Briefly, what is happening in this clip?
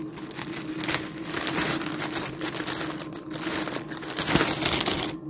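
Grey plastic mailer bag crinkling and rustling in irregular bursts as hands handle it and open it.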